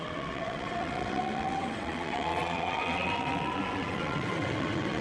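DB Talent 2 electric multiple unit passing close by, its traction motors giving a whine that rises steadily in pitch as the train gathers speed, over the rumble of wheels on the rails.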